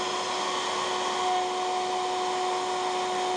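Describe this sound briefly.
A few sharp knocks.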